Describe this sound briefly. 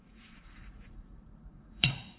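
Steel plate knocking against a steel bench vise while it is handled.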